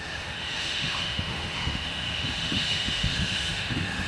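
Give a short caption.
Saddle-tank steam locomotive hauling passenger coaches as it approaches, its running and exhaust growing steadily louder as it nears.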